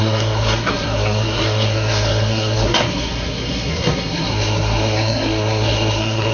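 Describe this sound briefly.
JCB 3DX backhoe loader's diesel engine running steadily under load while the backhoe digs and dumps soil into a trolley.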